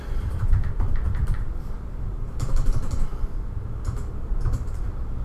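Typing on a computer keyboard: irregular runs of key clicks with a few soft low thuds.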